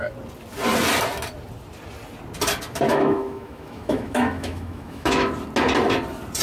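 Metal clanks, knocks and clinks from a steel propane forge shell being handled on a metal workbench: a string of separate sharp hits, several with a short ring.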